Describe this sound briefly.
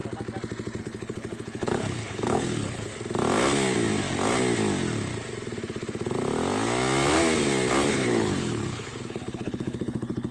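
KTM Duke 200's single-cylinder four-stroke engine running through an aftermarket F2Racing big-volume carbon-fibre slip-on muffler: it idles steadily.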